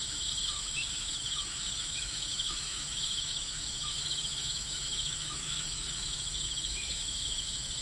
龍新路三水段, Longtan Dist., Taoyuan City - early morning
early morning, Next to the farm, Frogs, Insects, Binaural recordings, Sony PCM D100+ Soundman OKM II